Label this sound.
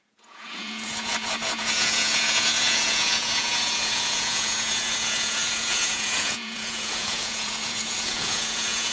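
power tool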